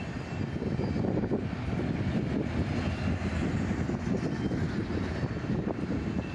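Double-stack container well cars of a fast freight train rolling past: a loud, steady rumble of steel wheels on the rails.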